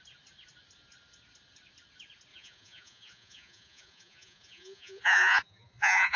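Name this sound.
rooster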